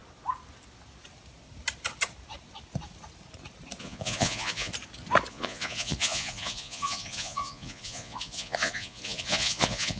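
A Biewer Yorkie puppy scuffles and mouths a round yellow object close by among dry fallen leaves and grass. There are a few clicks about one and a half seconds in, then dense rustling and crackling from about three and a half seconds in until near the end, with a couple of faint short squeaks.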